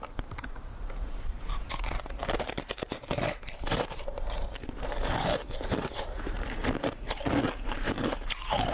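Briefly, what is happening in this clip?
Freezer frost being bitten and chewed close to the microphone: a dense run of crisp crunches and crackles, with frost scraped and gathered up by hand in between.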